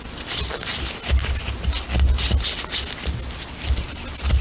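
Cotton swab scrubbing in an AR-15's gas tube: scratchy rubbing with small clicks of the swab and metal parts being handled, and a few dull low bumps.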